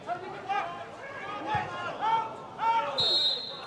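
Referee's whistle blowing full time: a steady, shrill blast starting about three seconds in. Before it, voices call out across the ground.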